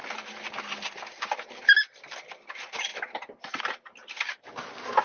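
Large cardboard box being opened by hand: continual rustling, scraping and crackling of the cardboard, with a short squeak about one and a half seconds in.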